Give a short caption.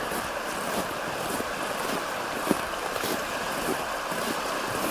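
Steady rushing of flowing stream water, with footsteps at a regular walking pace.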